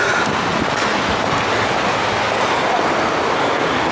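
Steady rush of wind on the microphone of a handheld phone camera, with a few faint knocks from handling.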